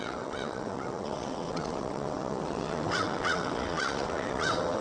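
A bird gives a series of short, harsh calls, faint at first and then about five louder ones in quick succession in the second half. Under them is the steadily rising rumble of an approaching Boeing 767-300ER jet airliner on final approach.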